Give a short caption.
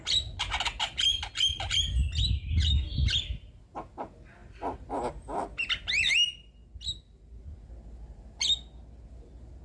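Javan myna (jalak kebo) singing a long, varied chatter of rapid clicking rattles mixed with squeaky whistles and harsh notes.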